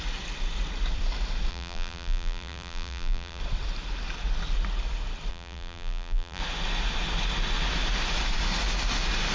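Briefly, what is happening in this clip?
Whitewater rushing through a river rapid, steady and loud, with a low rumble of wind on the microphone.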